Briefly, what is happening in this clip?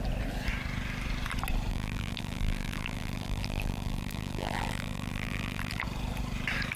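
Underwater sound picked up by a submerged camera.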